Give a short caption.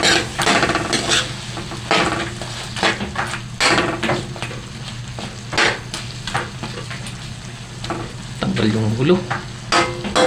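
A metal utensil scraping and clacking against a wok while stirring shrimp in a thick tomato-paste sauce, with a soft sizzle underneath.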